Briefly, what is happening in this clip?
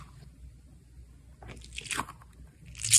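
Slime being squished and kneaded by hand, giving irregular crackling bursts and several sharp pops.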